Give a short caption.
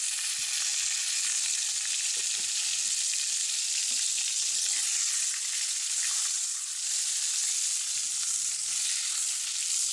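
Whole small eggplants (baingan), their skins slit, frying in hot oil in a pan.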